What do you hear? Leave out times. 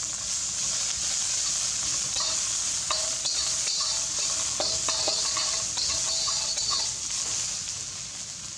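Bacon and red onion sizzling hard in a hot carbon-steel wok, stirred with a metal slotted spatula that scrapes and clinks against the pan.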